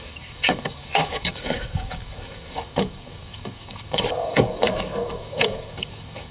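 A handful of sharp plastic clicks and knocks as a Curt Echo wireless brake controller is fitted into a car's 7-pin trailer socket. The loudest comes about a second in, with a pair of clicks near the middle.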